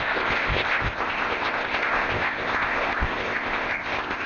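Crowd applauding, a steady dense clapping that carries on without a break.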